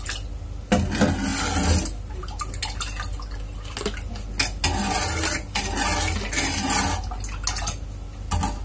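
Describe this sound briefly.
A plastic spoon stirring and scraping cincau jelly mixture in a small stainless steel saucepan, with knocks against the pan.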